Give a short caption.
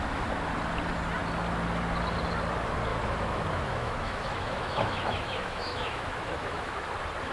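River water flowing steadily over a shallow gravel bed, a constant rushing hiss.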